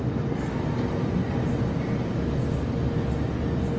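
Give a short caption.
Steady low rumble with a faint constant hum and scattered faint high ticks, from a video installation's soundtrack played over speakers in a large hall.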